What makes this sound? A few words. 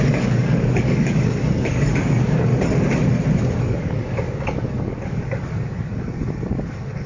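diesel locomotive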